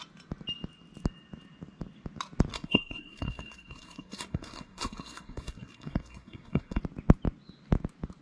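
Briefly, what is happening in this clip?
Clicks, knocks and rustling of camp cooking gear and a plastic food bag being unpacked and set down on rock, in many short irregular sounds. A few short high whistling tones come in between.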